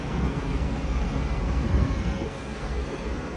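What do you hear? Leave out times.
Cruise ship under way: a steady low rumble with wind buffeting the microphone and a faint steady hum.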